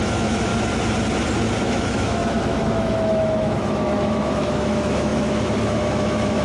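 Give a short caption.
DQ class diesel locomotive's engine running steadily while hauling a loaded ore train.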